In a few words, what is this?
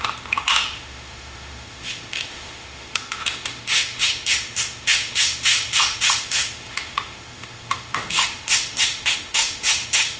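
ratchet wrench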